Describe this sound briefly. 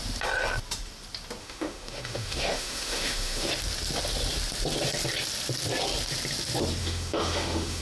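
Chopped winged beans sizzling as they fry in a pan, with a spoon stirring them and knocking against the pan many times.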